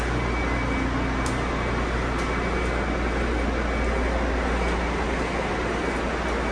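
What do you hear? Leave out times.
Steady low rumble and noise inside a MARTA rail car.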